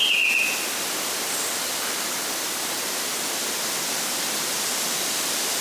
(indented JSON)
{
  "title": "Steilküste Brodau, Zum Gut, Schashagen, Deutschland - Birds in Funeral Forest",
  "date": "2018-11-16 17:14:00",
  "description": "This is a Stereo Recording of Birds having a chat in a Funeral Forest directly at the Baltic Sea. Recorded with a Zoom H6 and MS capsule",
  "latitude": "54.11",
  "longitude": "10.92",
  "altitude": "18",
  "timezone": "Europe/Berlin"
}